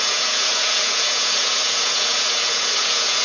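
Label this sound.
milling machine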